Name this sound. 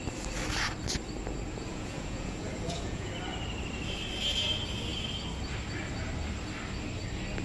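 ambience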